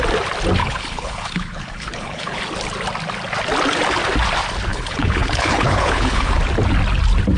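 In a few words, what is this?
canoe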